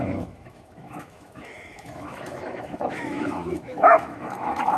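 Small dogs play-fighting, with a short sharp bark about four seconds in and another near the end.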